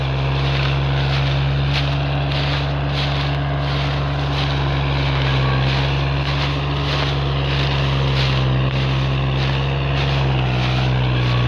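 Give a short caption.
New Holland tractor's diesel engine labouring as it pulls a trolley heavily loaded with sugarcane.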